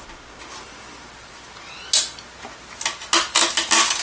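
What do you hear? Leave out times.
Plastic clicks and clacks of an HP 24ES monitor's plastic housing and button-board parts being handled: scattered light clicks.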